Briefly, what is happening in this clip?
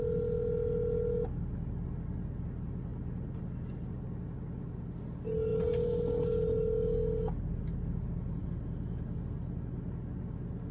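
Telephone ringback tone heard over the phone line.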